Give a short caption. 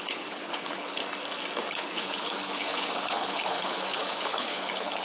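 N gauge model trains running on sectional track: a rapid, continuous patter of small wheels clicking over the rail joints, over the steady hum of the locomotives' small electric motors.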